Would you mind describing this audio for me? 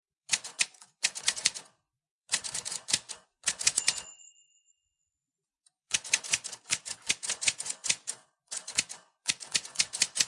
Typing and typewriter related sounds from a vintage 1960s Smith-Corona Corsair Deluxe typewriter. Typing at different speeds, return "bell", page crank, space bar, tab etc.